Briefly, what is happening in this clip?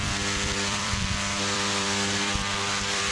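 Tesla coil firing: electric sparks arcing from its top electrode make a loud, steady crackling buzz over a deep hum.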